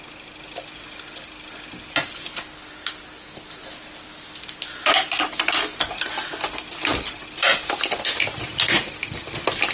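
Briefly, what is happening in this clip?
Clicking and clattering of plastic die-cutting plates and thin metal cutting dies being handled and set down on a craft mat.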